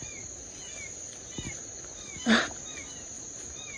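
Forest insects: a steady high-pitched drone with short chirps repeating about twice a second over it. One brief louder sound about two and a half seconds in.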